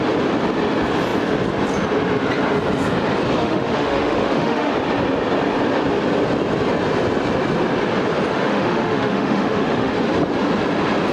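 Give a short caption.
Open-top freight gondola wagons of a long freight train rolling past close by, with a steady, loud noise of steel wheels running on the rails.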